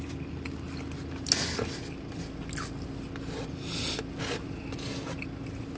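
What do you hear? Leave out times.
A person biting and chewing pepperoni pizza, with irregular short crunchy mouth sounds and fingers handling the slice on its cardboard box, over a steady low hum.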